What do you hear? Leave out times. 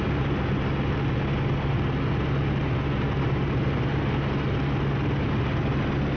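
Light aircraft's engine and propeller running at a steady cruise, a loud unbroken drone with a low hum, heard from a camera on board the aircraft in flight.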